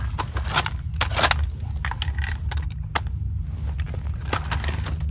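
Dry twigs and branches crackling and snapping as a brush pile is handled, with a few sharp cracks in the first second and a half, over a steady low rumble.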